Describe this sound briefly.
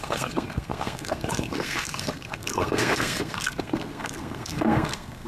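Close-up chewing and biting of a pizza slice, with wet mouth sounds and crunching of the crust.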